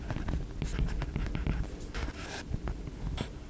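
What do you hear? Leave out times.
Stylus tapping and scratching on a tablet screen as words are handwritten: an irregular run of sharp ticks with a few short scratchy strokes.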